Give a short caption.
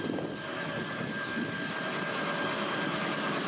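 Kaman K-MAX intermeshing-rotor helicopter running on the ground with its rotors turning.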